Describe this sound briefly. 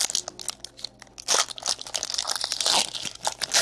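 Foil trading-card pack wrapper being torn open and crumpled by hand: a dense, continuous crinkling crackle.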